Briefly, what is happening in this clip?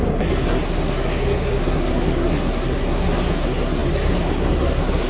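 Interior ride noise of a Gillig trolley-replica hybrid transit bus under way: a steady rumble of drivetrain and road.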